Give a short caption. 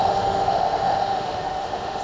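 Diesel multiple unit train running away along the track, its rumble and wheel noise fading slowly.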